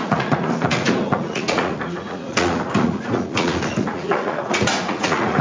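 Foosball table in fast play: sharp, irregular knocks and clacks of the ball against the men and the table, and of rods being snapped and slid by the players, several in quick succession.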